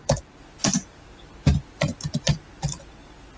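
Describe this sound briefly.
Typing on a computer keyboard.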